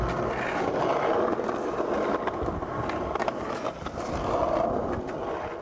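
Skateboard wheels rolling over rough pavement, a steady gritty rumble with a few sharp clicks, cutting off suddenly near the end.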